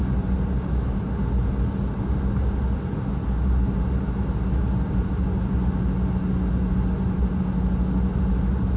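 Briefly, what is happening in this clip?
Steady cabin noise of an Embraer E175 airliner taxiing, heard from a window seat: the jet engines' low rumble at taxi power, with a steady drone held at one pitch throughout.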